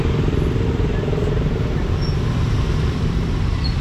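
Steady, loud rumble of road traffic, with motorbike engines running.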